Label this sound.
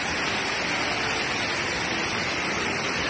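hailstorm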